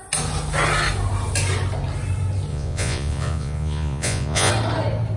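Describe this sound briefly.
Pots, pans and metal utensils clattering.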